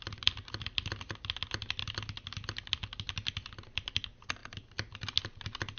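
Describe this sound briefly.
Continuous fast typing on a Rama M65-A custom mechanical keyboard, top-mounted with an aluminium plate, fitted with lubed 62 g C³ Tangerine v2 linear switches and GMK keycaps: a dense run of keystrokes with a few brief pauses and an occasional louder stroke.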